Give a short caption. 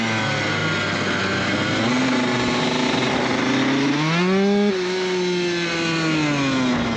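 Single-cylinder dirt bike engine under way.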